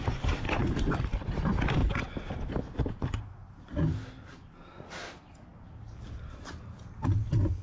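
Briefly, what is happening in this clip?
Scattered knocks, clicks and clatters of a phone camera being handled.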